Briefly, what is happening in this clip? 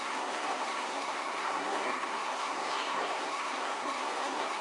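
Toilet-roll log cutting machine with a circular blade running, giving a steady, continuous mechanical noise with no separate cutting strokes standing out.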